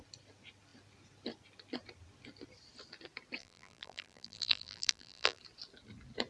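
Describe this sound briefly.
Close-miked eating: bites and chewing of crispy toasted rumi-cheese bread.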